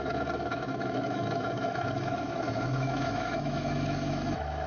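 Einhell TH-BG 150 bench grinder running with a steady motor hum.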